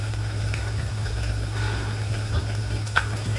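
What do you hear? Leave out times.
A person chugging a drink from a plastic bottle: a run of small gulping and swallowing clicks, with no pause, over a steady low hum.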